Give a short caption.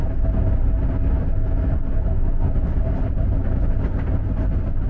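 Steady cabin noise inside a moving TransJakarta bus: a deep engine and road rumble with a faint steady hum running under it.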